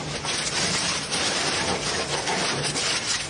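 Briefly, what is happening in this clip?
Industrial shredder tearing up a motor scooter's plastic bodywork and frame.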